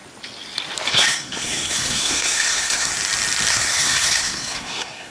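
A fishing cast with a spinning reel: a sharp swish of the rod about a second in, then fishing line whirring off the reel spool for about three seconds before it fades out.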